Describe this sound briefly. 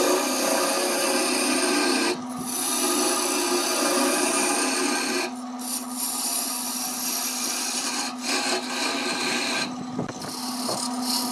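Wood lathe running with a hand-held chisel cutting into the spinning wooden workpiece: a steady motor hum under the rasping scrape of the tool, which breaks off for short moments a few times.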